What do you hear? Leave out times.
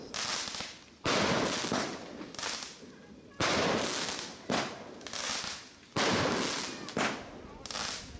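Fireworks going off.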